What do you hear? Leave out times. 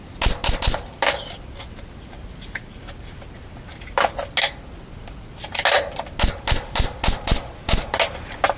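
Sharp knocks and clicks from MDF speaker-box panels being handled and pinned together with a pneumatic brad nailer, coming in scattered clusters.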